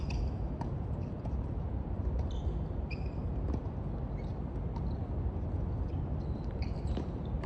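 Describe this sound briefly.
Tennis balls being struck by rackets and bouncing on a hard court during a rally: scattered sharp pops, a few short high squeaks, over a steady low background rumble.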